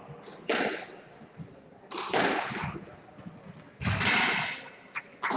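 Squash rally: the rubber ball struck by rackets and smacking the court walls, a sharp hit every second or so, each echoing in the court.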